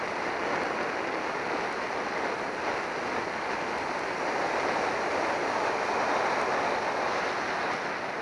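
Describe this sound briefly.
Wind rushing over the microphone of a bicycle-mounted camera on a fast downhill, mixed with tyre noise on the asphalt.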